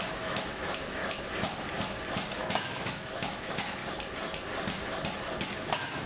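Power hammer striking a red-hot steel piece held in tongs, with even, rapid blows about three a second over a steady machine hum.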